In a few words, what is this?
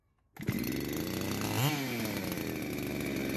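chainsaw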